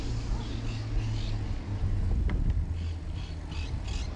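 Steady low rumble of wind and road noise while riding a bicycle, with a few brief higher-pitched sounds toward the end.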